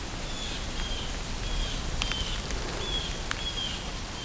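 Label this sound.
bird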